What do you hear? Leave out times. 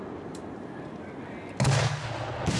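Aerial display firework shells bursting overhead.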